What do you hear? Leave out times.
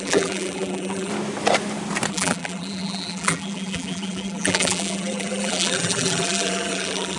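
A car's controls being worked: a series of sharp clicks and knocks.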